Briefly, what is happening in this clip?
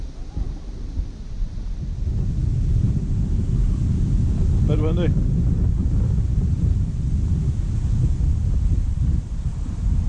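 Strong wind buffeting the microphone.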